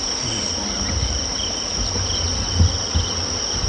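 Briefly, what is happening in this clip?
Steady, high-pitched chorus of insects, an unbroken trilling drone.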